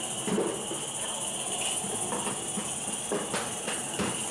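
Gauge 1 live-steam model locomotive running past with a train of wagons, giving a steady high steam hiss. A run of sharp clicks near the end comes from the wagons rolling over the track.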